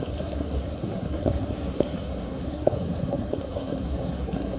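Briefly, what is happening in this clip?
Vienna balance siphon coffee maker bubbling and gurgling.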